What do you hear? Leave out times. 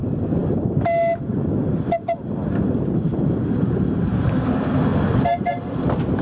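Electric tram running along its track, heard from its open top deck as a steady rumbling running noise.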